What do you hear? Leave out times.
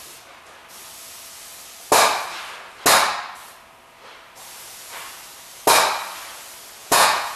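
Pneumatic airless paint-sprayer pump cycling while primer is sprayed.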